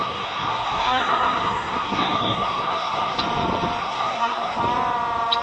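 DJI Air 2S quadcopter's motors and propellers whining in several steady tones, the pitch bending up and back about half a second in as the motor speed changes. Two short high beeps sound about two seconds apart.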